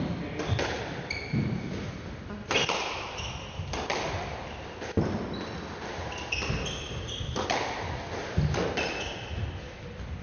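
Squash rally: the ball cracks off the rackets and walls every second or so, each strike echoing around the court, with shoes squeaking and feet thudding on the wooden floor between shots.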